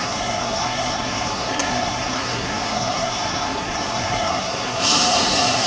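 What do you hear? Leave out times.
SRT QSY diesel-electric locomotive idling while standing at the platform: a steady engine and fan drone with a steady mid-pitched whine.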